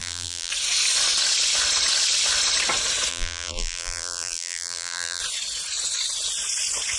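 Flour-battered chicken breast deep-frying in rapeseed oil in a wok: a steady, busy sizzle of bubbling oil, with the piece moved about with tongs now and then.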